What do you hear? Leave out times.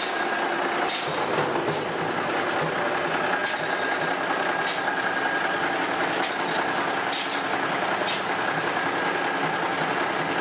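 1985 White front-loader garbage truck working a dumpster: the engine runs steadily with a high hydraulic whine as the arms bring the emptied container down, with repeated metallic clanks and bangs from the dumpster and forks. A short air hiss comes late on.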